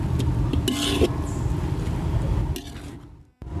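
Metal spatula stirring and scraping moist chopped vegetables and grated coconut around a large metal wok, with one loud scrape about a second in. A low steady rumble runs underneath, and the sound drops out briefly near the end.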